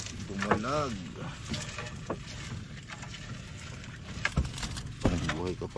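Gill net being hauled by hand into a wooden outrigger boat, over a steady low rumble of water and wind. There are a couple of sharp knocks against the boat near the end. A short wordless voice sound comes about half a second in and again just before the end.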